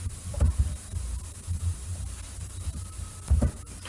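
A low steady hum with two soft low thumps, one just after the start and one near the end.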